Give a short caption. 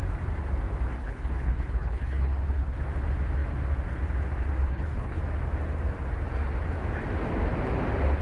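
Outdoor background noise.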